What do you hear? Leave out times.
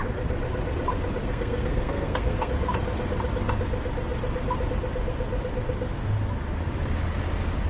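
Street traffic: vehicles passing with a steady low rumble that swells and fades.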